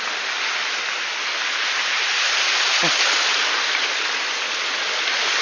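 Steady rush of flowing water, with a brief faint sound about three seconds in.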